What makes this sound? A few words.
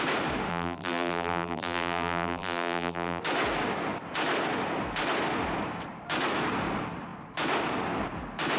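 rifle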